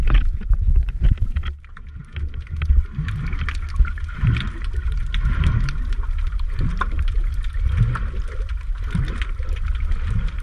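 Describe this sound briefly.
Underwater water noise recorded with the microphone submerged.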